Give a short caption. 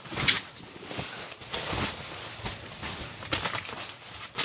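Camping gear being handled: the nylon of a sleeping bag and sleeping pad rustling and swishing on a fabric camp cot, with many small clicks and knocks.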